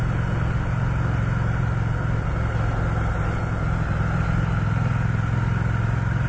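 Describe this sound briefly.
Ducati Scrambler's air-cooled L-twin engine running steadily at an even cruising speed under the rider, with a steady rush of wind and road noise.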